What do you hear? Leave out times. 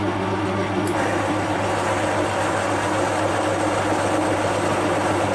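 Metal lathe running steadily while a cutting tool turns down the outside of a brass round-stock workpiece. There is a constant motor hum.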